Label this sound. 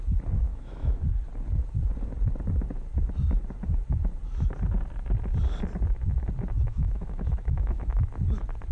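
sound effect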